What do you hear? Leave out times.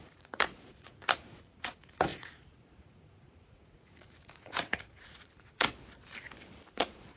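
Glossy slime being peeled out of a plastic tray and dropped into a bowl: a run of sharp sticky pops and crackles.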